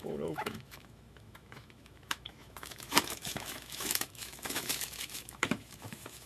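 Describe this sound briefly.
Plastic wrapping on trading-card boxes being torn open and crumpled by hand: irregular crinkling and tearing rustles with scattered sharper crackles, the packaging hard to get open.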